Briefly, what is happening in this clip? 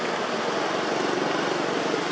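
Steady wash of road traffic noise from vehicles passing on a nearby road.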